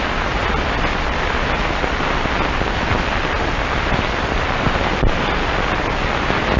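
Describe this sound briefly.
Steady hiss with a low hum from an old film soundtrack.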